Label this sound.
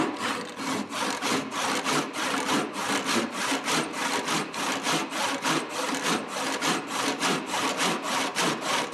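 handsaw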